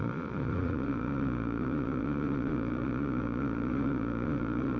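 Vauxhall Vectra 1.9 CDTI four-cylinder diesel with a larger turbo and a straight-through exhaust with no cats or silencers. Its revs drop back during the first second, then it settles into a steady, loud tickover.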